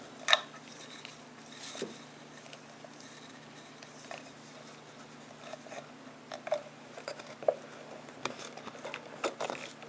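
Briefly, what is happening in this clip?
Irregular light clicks, taps and rustles of fingers handling thin aluminium drink-can parts close to the microphone, coming in two busy spells.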